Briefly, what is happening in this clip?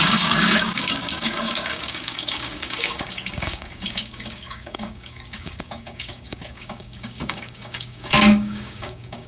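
Hotel bathtub faucet turned on.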